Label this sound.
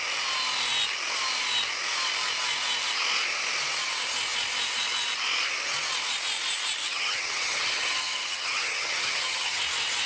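angle grinder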